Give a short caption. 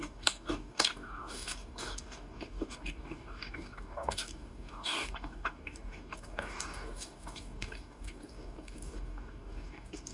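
Close-miked eating sounds.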